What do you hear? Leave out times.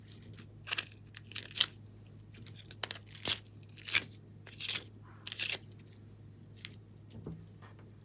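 Slime mixed with foam balls and glitter being pressed and pulled by hand.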